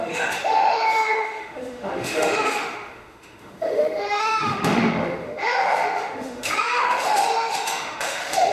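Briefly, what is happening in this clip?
Wordless voices rising and falling in pitch nearly the whole time, with a few thuds of toys on the carpeted floor.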